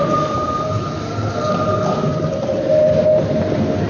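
A steady held note with a fainter tone an octave above, wavering slightly and swelling about three seconds in, over the low rustle and murmur of a crowd moving about.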